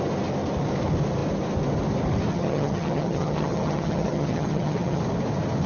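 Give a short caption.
Pineapple processing-line machinery running: a steady clattering din of conveyors and rollers carrying pineapples.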